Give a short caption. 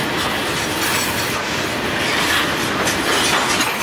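Steel wheels of a long rake of grain hopper wagons rolling past on the rails: a steady rumble and clatter, with a faint wheel squeal at times.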